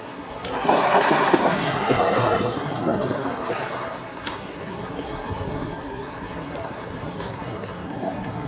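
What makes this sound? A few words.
ocean waves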